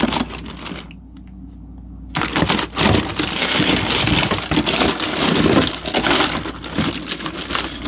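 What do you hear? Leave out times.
Brass plumbing fittings clinking and clattering against each other as hands rummage through a plastic tote full of them.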